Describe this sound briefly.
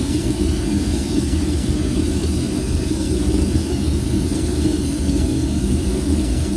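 Steak sizzling steadily in a hot cast-iron skillet on a gas stove, with a steady low rumble underneath.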